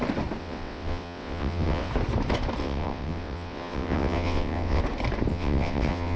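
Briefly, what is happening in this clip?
Mountain bike riding over rock slabs and leaf-covered dirt: tyres crunching and the chain and bike rattling with many small knocks over the bumps.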